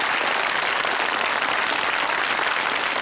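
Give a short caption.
Audience applauding: a loud, steady patter of many hands clapping.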